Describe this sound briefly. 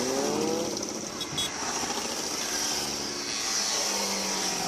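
A line of motorcycles riding past one after another, their engines running at moderate speed.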